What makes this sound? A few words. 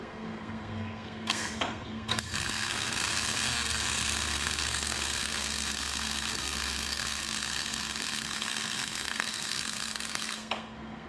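MIG welder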